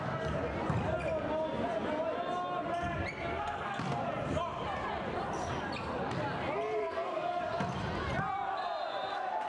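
Men's volleyball point in a gymnasium: the ball bounced and struck during the serve and rally, under steady crowd and player voices shouting and chattering.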